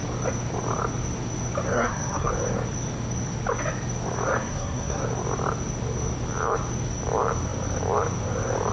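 Frogs calling at night, faint short calls repeated every half second to a second or so, over a steady high-pitched whine.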